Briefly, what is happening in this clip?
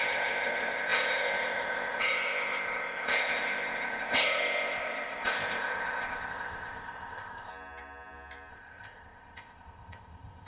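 R&A 31-day wall clock ticking steadily.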